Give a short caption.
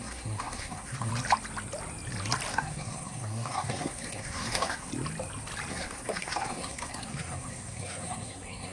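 Water splashing around a wildebeest struggling in a river in a crocodile's grip.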